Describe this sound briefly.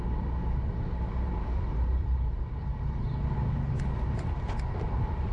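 City street traffic heard from a moving bicycle.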